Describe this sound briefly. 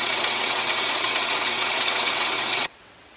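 Drill press motor running steadily, spinning a small wooden knob chucked in it while a paper towel is held against the knob.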